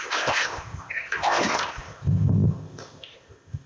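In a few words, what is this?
wading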